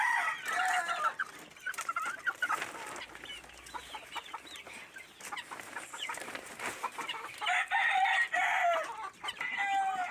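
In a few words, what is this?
rooster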